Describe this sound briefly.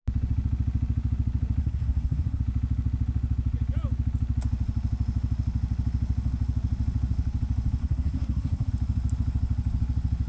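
ATV engine idling close by, a steady low, rapid pulsing.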